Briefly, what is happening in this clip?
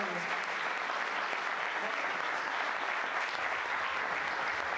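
A crowd applauding steadily and warmly.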